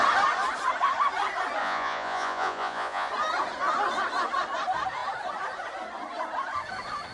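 Many people laughing together, a canned laugh track, that fades out steadily over several seconds.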